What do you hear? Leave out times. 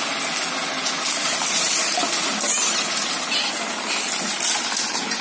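Small farm tractor's engine running steadily as it reverses a trailer loaded with firewood.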